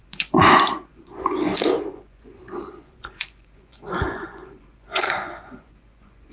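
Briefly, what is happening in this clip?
Handling noise from a crimped wire terminal being pushed into a plastic weatherproof connector with pliers: scattered small clicks and a few crunchy scrapes and rustles.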